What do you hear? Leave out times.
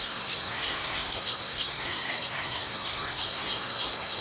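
Forest insects droning in a steady, high-pitched chorus.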